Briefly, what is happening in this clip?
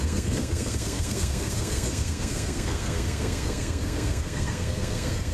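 Freight train's tank cars and covered hoppers rolling past close by: a steady, loud rumble and clatter of steel wheels on the rails.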